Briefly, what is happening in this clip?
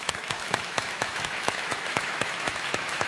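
Audience applauding.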